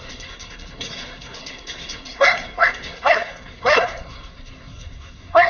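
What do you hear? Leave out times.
White German Shepherd puppy barking in quick runs of short, sharp barks.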